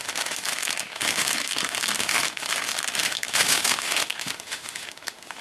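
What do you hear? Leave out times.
Clear plastic bags holding model-kit parts on their runners crinkling as they are handled, in irregular bursts with a couple of short lulls.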